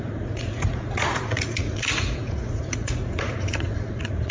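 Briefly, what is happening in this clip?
Silicone bubbles of a three-bubble pop-it fidget spinner being pressed in and popping through, giving a string of irregular sharp clicks.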